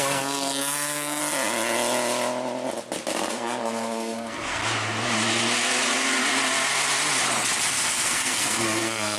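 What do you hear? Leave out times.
Peugeot 208 Rally4 rally car's turbocharged three-cylinder engine revving hard at full throttle, its pitch climbing through each gear and dropping back at every shift, as the car accelerates past on several runs.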